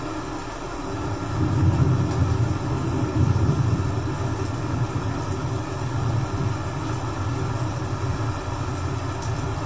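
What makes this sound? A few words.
thunder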